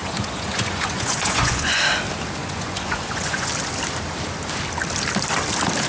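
Swimming-pool water lapping and splashing softly around a person standing in it, with a slightly louder splash about one and a half seconds in.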